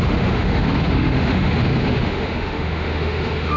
Baosang Rd., Taitung City - Road Construction
Road construction noise, Binaural recordings, Zoom H4n+ Soundman OKM II ( SoundMap2014016 -10)